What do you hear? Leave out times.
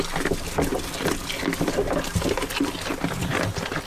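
Goats feeding at a wooden hay feeder.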